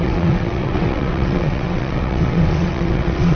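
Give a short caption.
Running sound of a JR 413-series electric motor car (MoHa 412) under way, with its MT54 traction motors and gearing humming at a steady pitch over rumbling wheel and rail noise.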